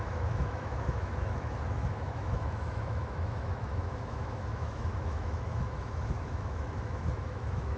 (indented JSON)
{
  "title": "Depo Nakladove nadrazi vrsovice",
  "date": "2010-06-16 16:42:00",
  "description": "nedaleko tocny na vrsovickem nakladovem nadrazi",
  "latitude": "50.06",
  "longitude": "14.46",
  "altitude": "210",
  "timezone": "Europe/Prague"
}